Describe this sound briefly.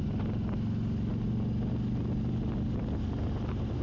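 Harley-Davidson motorcycle engine running steadily at riding speed, heard from the rider's own bike, with wind buffeting the microphone.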